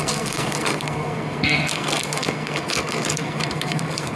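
Clear plastic zip-top bag crinkling as a handful of gel pens is handled inside it, with scattered light clicks of the plastic pens knocking together.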